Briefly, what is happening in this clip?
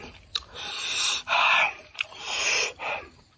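Loud, noisy breaths and mouth sounds from a man eating a mouthful of rice, about half a dozen short rushes of air between chews. A few sharp clicks are scattered among them.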